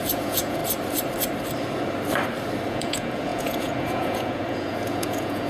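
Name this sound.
ball joint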